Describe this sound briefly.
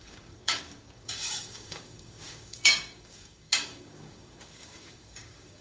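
Slotted metal spatula scraping and knocking on a hot iron griddle as a chapati is folded and pressed, with a faint sizzle of the oiled flatbread frying underneath.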